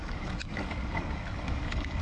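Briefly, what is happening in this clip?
Bicycle in motion: a steady low rumble of riding, with scattered sharp clicks and rattles from the bike over the ground.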